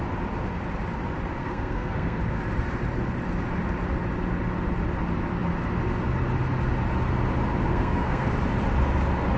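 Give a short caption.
Steady road and engine noise of a car driving at speed on a multi-lane highway, heard from inside the moving car.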